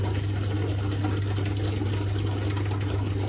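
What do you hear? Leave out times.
Aquarium filter running: a steady low hum with water trickling and splashing into the tank.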